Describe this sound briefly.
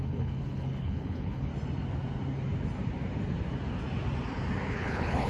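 Street traffic noise and a steady low rumble of riding, heard from a camera mounted on a moving bicycle, with a low hum that comes and goes.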